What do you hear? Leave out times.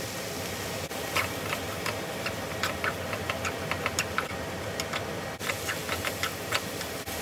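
Glass noodles and vegetables stir-frying in a pan: a steady sizzle.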